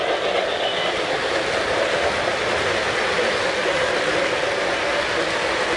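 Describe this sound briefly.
O-gauge model freight train rolling past close by, its tank cars and coal hopper cars making a steady rolling rumble on the track.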